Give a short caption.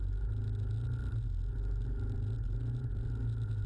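Off-road motorcycle engine running and revving while riding a dirt track, picked up by a camera mounted on the bike, with a heavy low rumble throughout.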